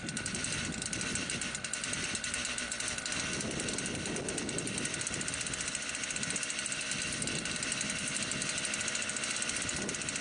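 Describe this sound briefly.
The 121.6 cc two-stroke engine of a Helipse HE 300 unmanned helicopter runs steadily on the ground as its rotors turn, giving a constant high whine. Gusts of wind rumble irregularly on the microphone.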